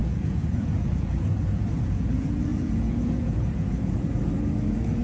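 Race car engines running on the track: a steady low rumble, with an engine note that shifts in pitch from about two seconds in.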